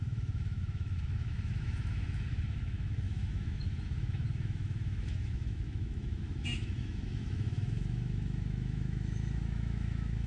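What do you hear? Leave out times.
A motorcycle-drawn tuk-tuk running steadily through street traffic, heard from the passenger seat as a constant low rumble.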